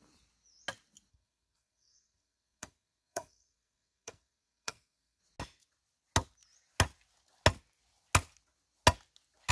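Machete chopping into a bamboo pole: one chop about half a second in, then a steady run of chops about every two-thirds of a second, getting louder past the halfway mark.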